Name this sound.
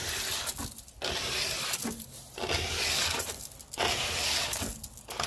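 scraper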